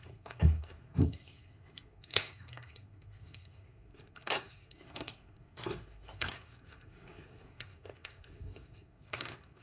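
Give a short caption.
Small parts being handled on a workbench: a small plastic parts bag crinkling as it is opened, and small hard parts clicking and tapping onto the bench top in scattered short knocks.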